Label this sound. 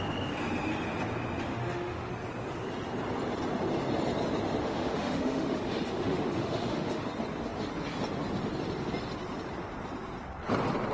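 subway train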